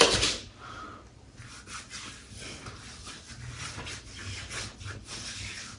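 Palms rubbing together with aftershave balm between them, a soft rustling hiss that stops about half a second in, followed by fainter rubbing and light touches on the skin.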